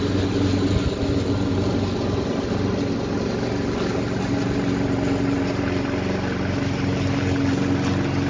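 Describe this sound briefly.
Ruris RX333S lawn mower's Briggs & Stratton petrol engine running steadily under load while mowing grass, with a steady hum throughout.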